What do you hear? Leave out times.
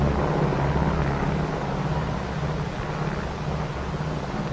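Large propeller aircraft engines droning: a steady low hum under a rushing noise, slowly fading as the plane flies away.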